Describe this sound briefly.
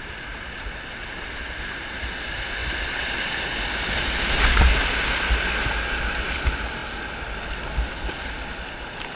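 Whitewater river rushing around a kayak, with paddle splashes and some wind on the microphone.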